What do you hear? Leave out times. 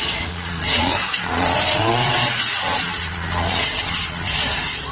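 Petrol brush cutter running under load as it chops dried grass into straw, with a hiss of cut hay over the engine note. The engine pitch sags and recovers several times as the blade bites into the grass.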